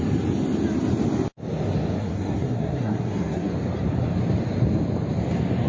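Steady airport-apron noise beside parked airliners, a dense low rumble of aircraft engines mixed with wind on the microphone. It cuts off abruptly about one and a half seconds in and resumes at once, with a faint high whine running through the later part.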